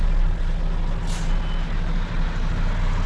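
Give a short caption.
Heavy truck's diesel engine running steadily under way, heard inside the cab as a low drone.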